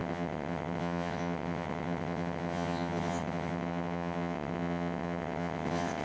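Inside a Volvo B10M single-decker bus on the move: steady engine and road noise with a held whine, and loose body panels and windows rattling now and then, loudest in a brief clatter about six seconds in.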